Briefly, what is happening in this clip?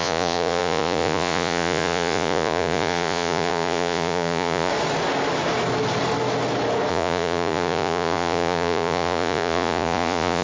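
Engines of dirt-track race cars running laps, a steady drone whose pitch wavers slowly up and down as the cars circle the track.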